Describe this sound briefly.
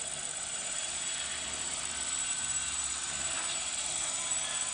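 Scale Lama RC helicopter in flight, its onboard sound module playing a steady turbine whine over the chop of the rotor blades.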